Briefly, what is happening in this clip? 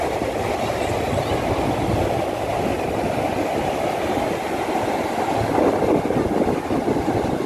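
Surf breaking along a sandy beach, mixed with wind buffeting the phone's microphone.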